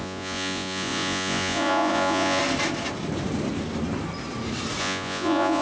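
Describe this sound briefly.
Loaded bauxite ore wagons rolling past with a steady rumble and wheel clatter.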